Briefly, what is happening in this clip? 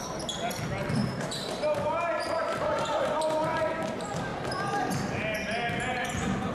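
Basketball game in a large gym: a ball dribbling on the hardwood court and footsteps, under steady crowd and player voices echoing in the hall.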